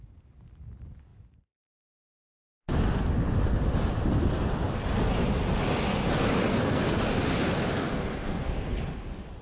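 Heavy storm surf breaking and rushing up onto beach stairs, a loud, steady wash of noise. It cuts in suddenly about two and a half seconds in, after faint low rumbling and a second of dead silence.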